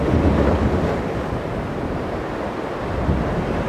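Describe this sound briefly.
Breaking surf and rough water, with wind buffeting the microphone as a steady low rumble.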